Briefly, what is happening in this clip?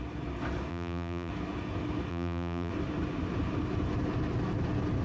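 Siemens WM14Q363NL front-loading washing machine running a wash, its drum turning the sudsy laundry with a steady motor hum and water sloshing.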